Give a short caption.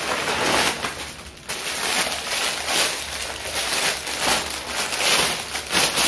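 Plastic packaging of a delivered parcel crinkling and rustling as it is handled and unwrapped, with a few sharper crackles.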